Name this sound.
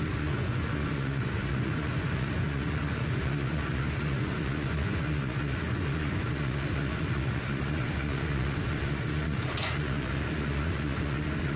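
laser welder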